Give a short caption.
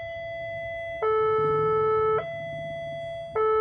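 Railway level-crossing warning alarm sounding while the barrier is down and a train passes.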